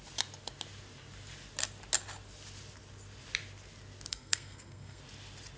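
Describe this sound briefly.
Small plastic model-kit parts being handled and set down on a cutting mat: scattered light clicks and taps over a faint, steady low hum.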